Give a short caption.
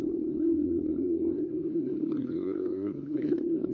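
Dirt bike engine running steadily under throttle while riding a rough trail, dipping briefly a few times.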